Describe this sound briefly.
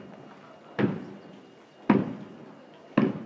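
Marching band's drum beating a steady marching time.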